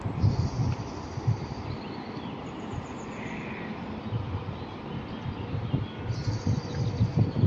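Small birds singing high, quick trills, twice, over gusts of wind on the microphone.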